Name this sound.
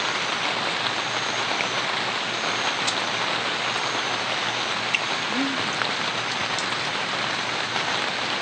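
rain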